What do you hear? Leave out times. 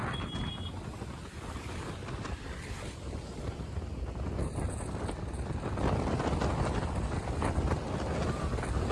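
Rushing wind and tyre noise from a car travelling at speed on a wet road, with wind buffeting the microphone.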